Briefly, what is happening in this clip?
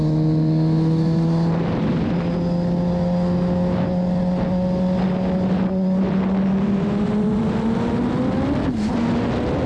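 A motorcycle engine runs at speed under loud wind rush.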